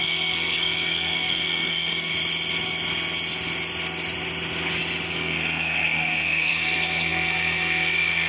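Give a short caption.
Vermeer RTX450 riding trencher's 50-horsepower engine running steadily under load while its digging chain cuts through dirt.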